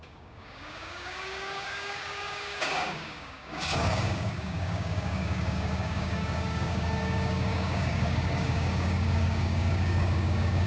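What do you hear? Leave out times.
A door shuts.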